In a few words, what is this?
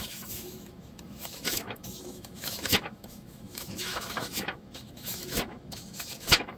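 book pages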